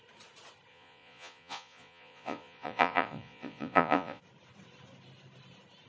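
A quick run of sharp knocks and clicks lasting about two seconds, starting a couple of seconds in: hard gear being handled and knocked together.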